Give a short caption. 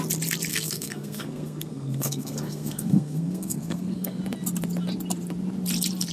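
Washing leafy greens in a metal pot: water poured from a plastic jug splashes onto the leaves, the wet leaves crunch as they are handled.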